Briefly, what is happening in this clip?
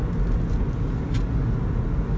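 Steady road and tyre rumble inside the cabin of a moving Toyota Auris Hybrid.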